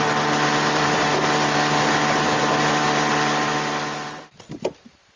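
Boat outboard motor running at a steady speed, an even drone that fades out about four seconds in. After it, a few faint clicks and one brief sharp click.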